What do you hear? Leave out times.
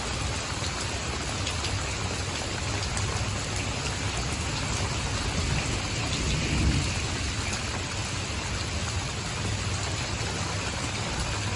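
Steady rain falling on shrub leaves and a mulched garden bed: an even hiss with a low rumble underneath.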